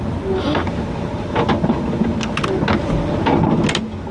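Windshield wiper motor running on and not shutting off, with irregular sharp clicks, most of them in the second half.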